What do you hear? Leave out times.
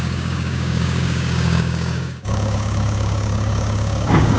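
Vehicle engine sound, a steady idling hum.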